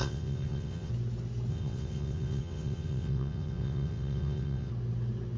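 A pan lid clinks once against a stainless steel pan of steaming clams as it is handled with a pot holder. A steady low hum runs underneath.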